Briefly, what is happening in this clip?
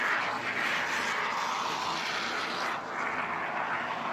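Aerosol can of expanding polyurethane foam hissing steadily as foam is sprayed out through its straw applicator.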